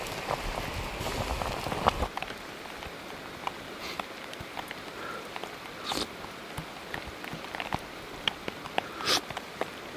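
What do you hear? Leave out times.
Soft, steady pattering of heavy wet snowfall with scattered small ticks and drips.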